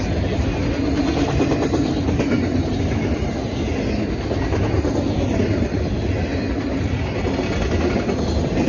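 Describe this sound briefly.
Double-stack intermodal well cars of a CN freight train rolling past at high speed: a steady, loud rumble of steel wheels on the rails.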